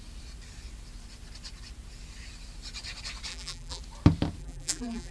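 Light scratching and rustling of cardstock as a precision glue bottle's tip is worked over a small paper panel. About four seconds in there is a sharp thump, followed by a brief wordless vocal sound and a couple of light clicks.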